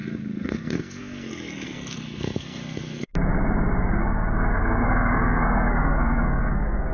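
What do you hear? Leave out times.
Trials motorcycle engine blipping and running, with several sharp knocks as the bike works over rock.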